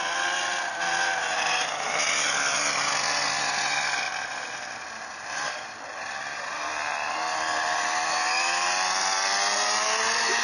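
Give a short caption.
1:10 scale RC car's motor running at half throttle, its pitch rising and falling as the car speeds away and comes back.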